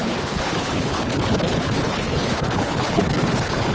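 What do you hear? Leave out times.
Motorcycle ridden at highway speed: loud, steady wind rush buffeting the microphone, with the engine and road noise blended underneath.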